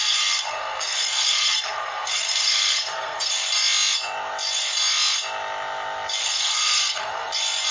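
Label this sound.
bench grinder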